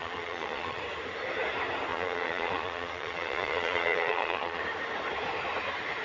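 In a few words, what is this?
passing train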